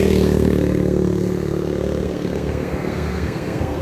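A motor vehicle's engine passing by, loudest in the first second and then fading away.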